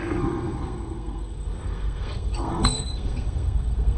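A rifle trigger being tested with a trigger pull gauge: quiet handling, then a single sharp click with a brief high ring about three seconds in.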